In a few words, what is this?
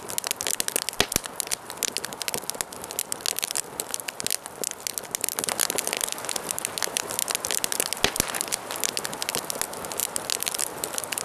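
campfire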